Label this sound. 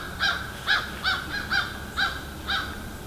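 crow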